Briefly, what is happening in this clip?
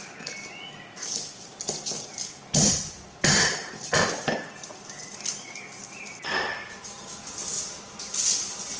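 Wooden pestle striking garlic cloves in a clay mortar to loosen their skins for peeling, a few sharp knocks spaced irregularly. Between the knocks, papery garlic skins crackle as cloves are peeled by hand.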